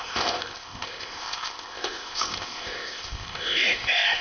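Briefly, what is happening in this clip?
A person's voice.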